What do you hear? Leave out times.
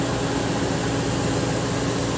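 Fire truck engine running steadily: a constant low drone that holds the same pitch throughout.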